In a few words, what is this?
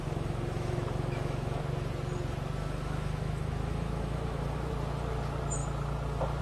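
engine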